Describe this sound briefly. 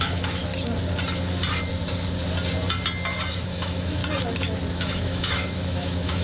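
Fried rice sizzling on a steel teppanyaki griddle while two metal spatulas repeatedly scrape and tap against the flat-top, chopping and stirring the rice, over a steady low hum.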